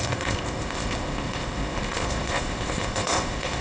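Typing on a computer keyboard: a run of light, irregular key clicks, with one louder click near the end.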